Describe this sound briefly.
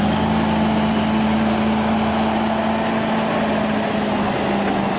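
Heavy dump truck's diesel engine pulling under load.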